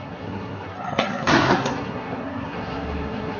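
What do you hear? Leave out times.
A train passing.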